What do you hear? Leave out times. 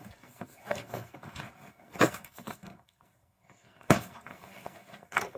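Handling noise of a cardboard display board and plastic toys: a string of clicks, knocks and rubbing as a small plastic figure is pulled off the board.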